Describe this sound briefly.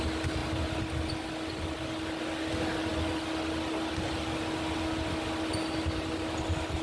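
Steady hum of a large fan with a constant low tone, filling a big gym.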